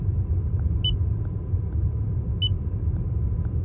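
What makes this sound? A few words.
scanner beep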